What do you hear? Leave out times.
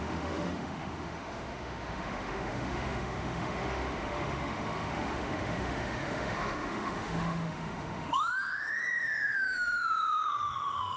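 Fire trucks' diesel engines running.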